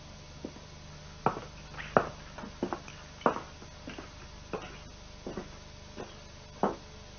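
A person moving about and handling things: about ten irregular knocks and taps, the loudest near the middle, over a steady low hum.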